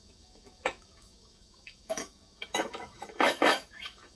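Metal chopsticks clicking and scraping against bowls and dishes: a couple of single clinks, then a busier run of clattering about halfway through, loudest near the end.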